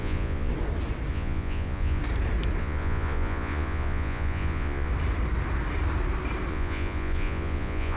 walking in the Street, Suburbs, Traffic Sound, Beat sound construction site, Binaural recording, Zoom H6+ Soundman OKM II